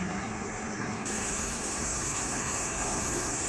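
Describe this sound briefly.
Compressed-air spray gun hissing while spraying car paint, over a steady mechanical hum.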